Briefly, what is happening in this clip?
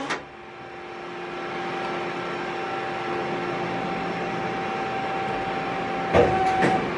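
Mori Seiki NH4000 DCG horizontal machining center cycling.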